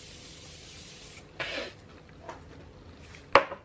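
Makeup setting spray misting from a gold pressurized bottle in one long hiss that stops about a second in. A short soft burst follows, and a single sharp click near the end is the loudest sound.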